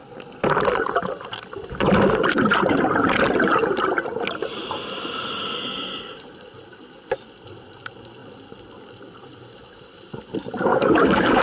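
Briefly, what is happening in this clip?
Scuba diver breathing through a regulator underwater.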